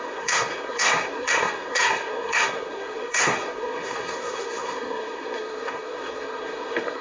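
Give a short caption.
Arc welding a crack in a steel motorcycle frame tube with a stick electrode. First comes a run of about a dozen sharp metallic knocks in two quick groups.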